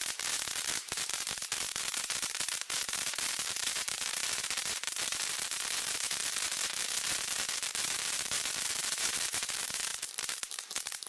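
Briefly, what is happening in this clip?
St8ment 'Bombas Y Granadas' cone fountain firework burning: a continuous rushing hiss of sparks thick with crackles and sharp pops.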